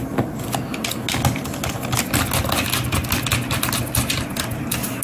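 Light, irregular clicks and taps of a precision T5 screwdriver and fingers on a laptop's aluminium bottom cover as its screws are put back in.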